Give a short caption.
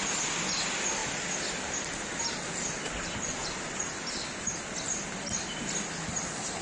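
Steady rush of river water flowing down a concrete channel.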